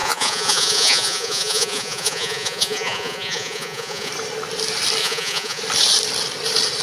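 Soft rustling that swells and fades, with scattered small clicks and snaps, as a baby macaque climbs and grips a thin twiggy branch; a faint steady hum lies underneath.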